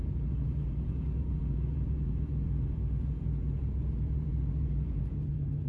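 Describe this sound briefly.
Scania Irizar Intercentury 12.32 coach's diesel engine running, heard from inside the passenger cabin while under way. Its low drone drops and picks up again a few times as the coach slows and pulls away.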